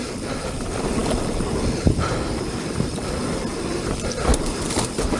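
Mountain bike rolling fast down a dirt singletrack: continuous tyre noise on the dirt with rattle from the bike, broken by a few sharp knocks over bumps.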